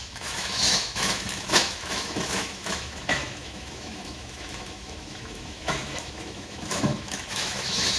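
Dry pasta shells being poured from a crinkly plastic bag into a pot of water: a few sharp clicks and knocks, the loudest about one and a half seconds in, and bag rustling near the end.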